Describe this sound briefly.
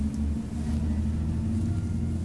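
City bus heard from inside the cabin while moving: a steady low engine rumble whose pitch rises and falls as the bus changes speed.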